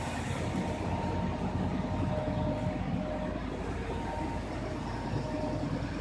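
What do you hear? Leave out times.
A 1920 TUEC central vacuum's motor and single impeller running steadily, pulling exhaust from an old carbureted car engine idling alongside: a constant mechanical drone with a faint, even low pulsing and a thin steady tone.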